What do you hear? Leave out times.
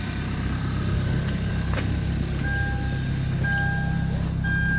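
2013 Hyundai ix35's 2.0-litre four-cylinder engine idling steadily on test; the engine tested good.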